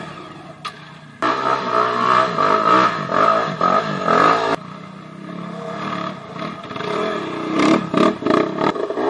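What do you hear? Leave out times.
Dirt bike engines revving up and down in repeated bursts as they claw up a steep dirt single track.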